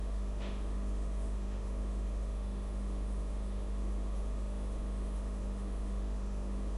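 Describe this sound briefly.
Steady electrical hum with many overtones over a low background hiss.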